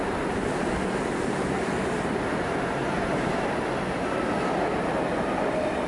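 Osaka Municipal Subway 30000 series train running at steady speed through a subway tunnel: a continuous rumble of wheels on rail and running gear.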